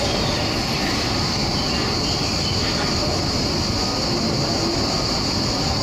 Panorâmico de Monsanto, Lisboa, Portugal - Panorâmico de Monsanto ruin #WLD2016 Monsanto Soundwalk listening posts 3to5 pt2
#WLD2016
Part 2
16 July